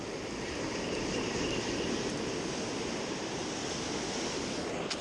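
Surf washing onto a sandy beach, a steady rushing wash of breaking waves, with two sharp clicks close together about four and a half seconds in.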